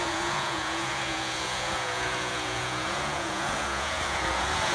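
Competition pulling vehicle's engine running under load, loud, its pitch wavering up and down.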